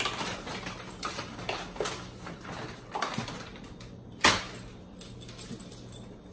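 Siberian husky puppy eating food off a hard floor: irregular small crunching and clicking sounds, with one sharper click about four and a half seconds in, over a steady low hum.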